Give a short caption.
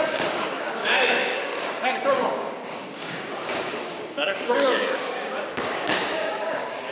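Rubber dodgeballs bouncing and thudding on a gym floor several times, echoing in the hall, over indistinct voices.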